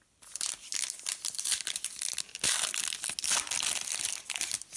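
Plastic wrapper of a 2017 Optic football trading card pack being torn open and crinkled by hand: a dense run of crackling rustles starting about half a second in.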